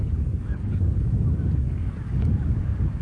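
Wind buffeting an outdoor microphone: a steady low rumble, with a few faint short higher sounds over it.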